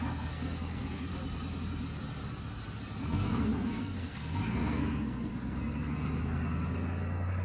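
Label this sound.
truck engine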